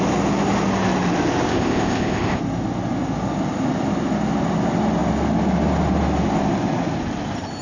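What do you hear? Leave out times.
Autocar ACX garbage truck with a Heil Freedom body and Curotto-Can arm: the engine revs up to drive the hydraulics while the arm lifts a trash cart and slams it against the hopper to empty it.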